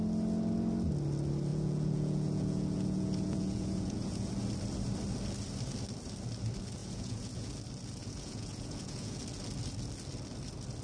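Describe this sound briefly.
Inside the cabin of a 2014 VW Golf VII R at speed on a soaking wet track: the turbocharged four-cylinder engine pulls hard.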